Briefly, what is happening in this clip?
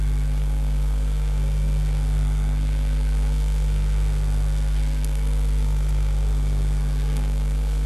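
Steady electrical hum with a stack of evenly spaced overtones, strongest in the low range and unchanging in pitch and loudness.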